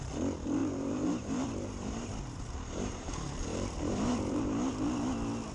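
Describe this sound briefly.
KTM enduro dirt bike engine, heard close up on board at racing speed, revving up and down again and again as the throttle is opened and closed through the gears.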